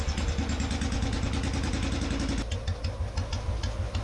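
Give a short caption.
Royal Enfield Bullet 350's single-cylinder engine running through a long-barrel exhaust, blipped by hand on the throttle so the steady thump rises and falls. Its sound is very sweet.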